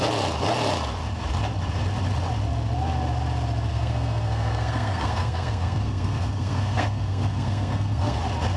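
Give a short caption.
Dirt late model's 602 crate V8 at speed, heard from inside the cockpit.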